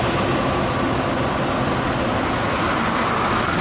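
Steady outdoor background noise at a harbour: an even hiss with no distinct events, swelling slightly near the end.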